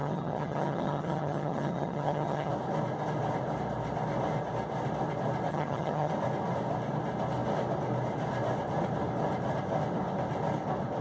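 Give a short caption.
A steady mechanical drone, like a motor or engine running, unchanging throughout.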